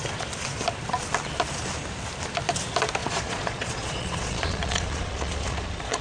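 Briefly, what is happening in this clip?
Footsteps walking across mown grass: an uneven series of soft steps over a steady outdoor hiss.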